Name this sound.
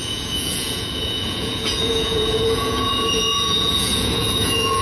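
freight train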